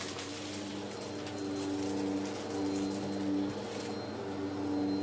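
Bissell CleanView upright vacuum running on carpet, its motor hum dipping and returning again and again as it is pushed back and forth, with light crunching as it picks up scattered small debris.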